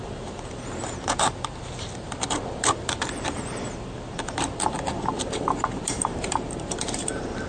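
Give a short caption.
Steel retaining ring being worked onto the splined clutch hub of an NP246 transfer case with snap-ring pliers.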